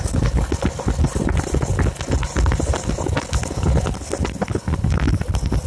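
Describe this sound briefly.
Motorcycle engine running while riding along, with wind buffeting the microphone.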